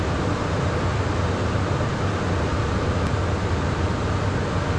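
Steady rushing cabin noise inside a Beechcraft Premier 1A twin-turbofan business jet in flight, with airflow and engine noise and a low hum underneath.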